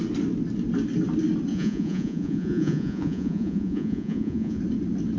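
Steady low rumble of classroom room noise with scattered light clicks and knocks.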